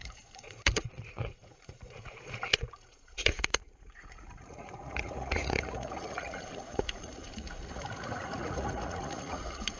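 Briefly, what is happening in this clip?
Underwater scuba sound.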